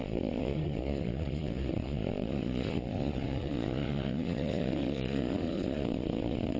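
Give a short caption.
Motocross bike engine revving hard and falling back over and over as the rider works the throttle and shifts gears around the track, heard from on board.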